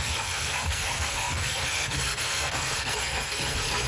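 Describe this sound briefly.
A medium-grit sanding sponge is rubbed back and forth by hand over a Creality glass 3D-printer bed, a steady scratchy rubbing hiss that roughens the glass surface for better print adhesion.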